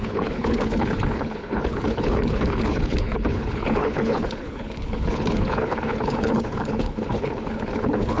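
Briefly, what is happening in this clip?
Mountain bike ridden downhill on a trail: a steady rumble of tyres and rattling bike, broken by frequent sharp knocks.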